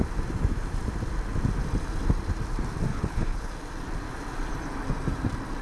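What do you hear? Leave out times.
Road noise inside a moving car: tyres on wet pavement and the engine, with low thumps of wind buffeting the microphone.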